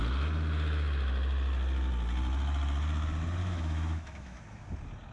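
Volkswagen LT van's engine running loud and steady with a slightly wavering pitch. It drops away suddenly about four seconds in, leaving a quieter, rougher rumble.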